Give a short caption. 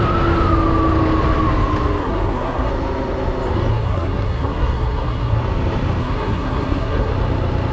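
Motorcycle engine running while riding, its pitch slowly rising and falling with the revs over a heavy low rumble of wind on the microphone.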